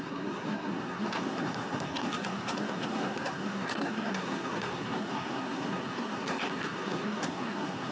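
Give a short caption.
Crab shell being cracked and handled.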